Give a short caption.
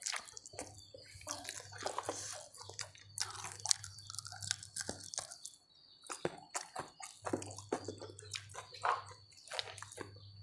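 Close-up eating sounds of rice and fish being eaten by hand: wet chewing and many small mouth clicks, with a low hum coming and going in the background.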